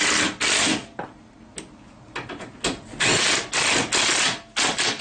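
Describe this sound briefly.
Socket ratchet clicking as the Allen bolts holding a scooter's rear rack are tightened down.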